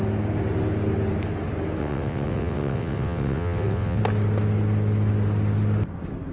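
A loud, steady mechanical hum with a low drone, with one sharp crack about three and a half seconds in; the hum cuts off suddenly about five and a half seconds in.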